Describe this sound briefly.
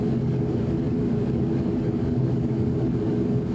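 Steady drone of an ATR 42-600's Pratt & Whitney PW127 turboprop engines and six-bladed propellers at taxi power, heard inside the cabin, with several steady humming tones.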